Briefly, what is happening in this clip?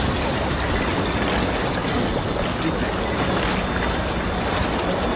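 Lifeboat's engines idling, a low steady hum under a steady hiss of wind and water, with a few faint knocks.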